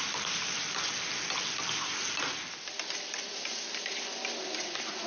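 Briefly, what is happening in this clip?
Pork, pineapple and vegetables in sweet and sour sauce sizzling quietly in a non-stick pan while a wooden spatula stirs them, with frequent light clicks and scrapes of the spatula against the pan.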